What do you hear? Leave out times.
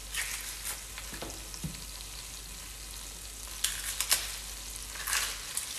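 Sliced onions sizzling in olive oil in a pan: a steady hiss with scattered crackles.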